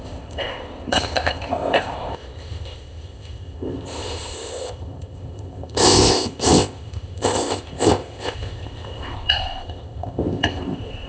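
Ramen noodles being slurped in several short noisy bursts around the middle, with chopsticks and a ceramic soup spoon clinking against the ceramic bowl a few times.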